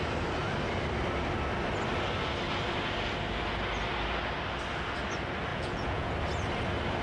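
A train rolling past close by: a loud, steady rumble of wheels and cars on the rails, with faint short high squeaks.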